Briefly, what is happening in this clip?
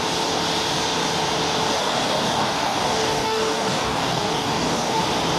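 Airbus A350's Rolls-Royce Trent XWB jet engines at low taxi power: a steady rushing noise with a faint whine running through it as the airliner rolls past.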